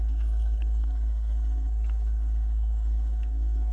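Steady low electrical hum with a fainter steady tone above it, and a few faint, scattered clicks of computer keys.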